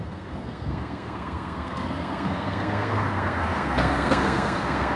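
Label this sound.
car horn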